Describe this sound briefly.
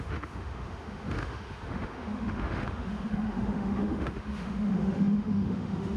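Hong Kong electric double-decker tram running, heard from the upper deck with the windows open: a steady rumble with wind noise and occasional clicks.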